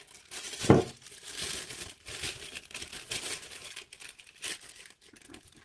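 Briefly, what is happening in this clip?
Thin plastic disposable piping bag crinkling and rustling in irregular bursts as it is cut with scissors and handled.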